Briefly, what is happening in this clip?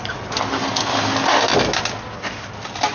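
Knocks, scrapes and fabric rustling as a large foam-and-plywood floor panel draped in a cloth is lowered flat onto a van frame and shifted into place.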